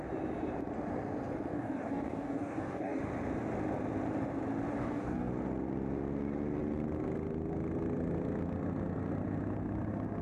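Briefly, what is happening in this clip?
Motorcycle engine heard from on board the moving bike, its pitch rising and falling several times as the throttle opens and closes, over a steady rush of wind.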